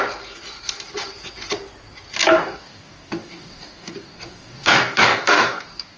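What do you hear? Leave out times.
A hand tool striking wood in about a dozen short bouts of several quick blows each.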